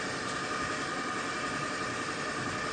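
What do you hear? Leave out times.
A motor running steadily: a constant hum with a thin, unchanging whine on top.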